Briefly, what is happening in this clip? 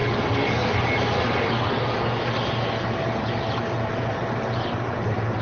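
Window air-conditioner unit running right beside the microphone: a steady mechanical drone with a low hum.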